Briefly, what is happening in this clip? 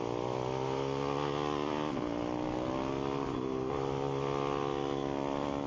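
Pit bike's 140cc single-cylinder four-stroke engine at racing speed, heard on board.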